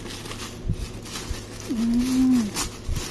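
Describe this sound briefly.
Tissue paper and paper packing crinkling and rustling as a box is unwrapped by hand.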